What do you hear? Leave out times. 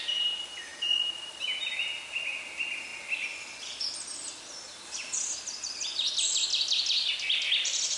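Woodland songbirds singing in spring: several birds overlapping.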